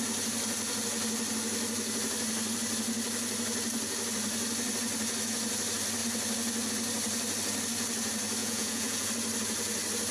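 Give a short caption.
Myford ML7 lathe running steadily at about 710 rpm, turning a brass bar with the carriage feeding along the work: an even mechanical hum with constant tones that does not change.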